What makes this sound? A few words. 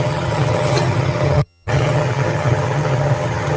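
truck engine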